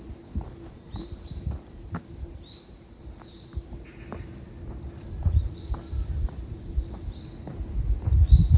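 Crickets chirping in a steady chorus, with scattered light footsteps and low rumbles about five and a half seconds in and again near the end.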